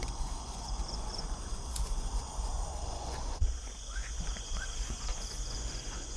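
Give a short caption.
Steady chorus of night insects.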